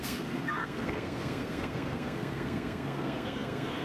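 Steady drone of a running engine with a low hum, and a short hiss a fraction of a second in.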